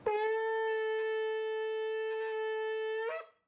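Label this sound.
shofar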